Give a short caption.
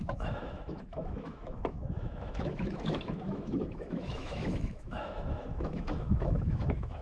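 Wind gusting over the microphone and water slapping against the hull of a small boat at sea, in irregular surges and splashes.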